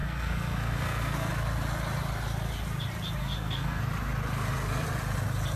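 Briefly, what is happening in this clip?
A motor running steadily with a low rumble.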